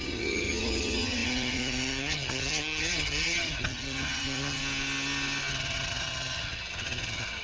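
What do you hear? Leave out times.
Kawasaki KX65's small two-stroke single-cylinder engine heard from onboard, its buzzing pitch rising and falling again and again as the rider opens and closes the throttle through the gears, with sharp knocks from the bike over the rough dirt.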